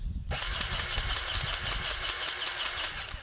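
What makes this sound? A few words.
grease gun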